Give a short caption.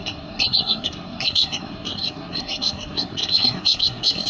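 Silkie chick peeping from inside its pipped egg as it works to hatch.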